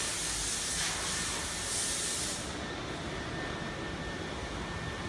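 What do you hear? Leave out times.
Carousel-type automatic tool change CNC router running with a steady machine noise and a faint high whine.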